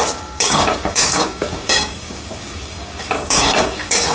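A spatula scraping and knocking against a metal kadai while stirring ginger and giloy paste frying in ghee: strokes about half a second apart, a pause of about a second and a half in the middle, then two more strokes.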